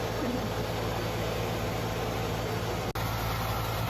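Pet grooming force dryer blowing air through its hose onto a dog's coat: a steady rushing noise over a low motor hum, which cuts out for an instant about three seconds in.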